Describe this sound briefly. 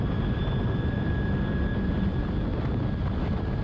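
CH-53K King Stallion heavy-lift helicopter hovering, heard from inside the cabin: steady, loud rotor and turbine noise with a few steady high whines.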